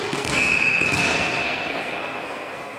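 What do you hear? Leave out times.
A referee's whistle blows one steady blast.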